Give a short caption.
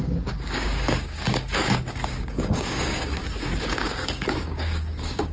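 Soft rustling and crinkling of a cardboard tag and fabric band being handled and lifted off a folded polyester fleece garment.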